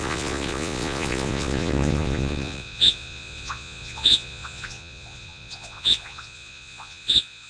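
Heavy rain falling steadily for about the first three seconds. It cuts off to a quieter scene of a few short frog calls, a second or more apart, over a thin steady high tone.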